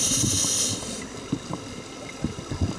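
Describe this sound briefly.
Scuba diver breathing through a regulator underwater.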